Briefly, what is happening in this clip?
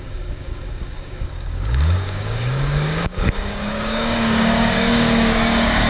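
Modified off-road 4x4's engine running at a low, uneven rumble.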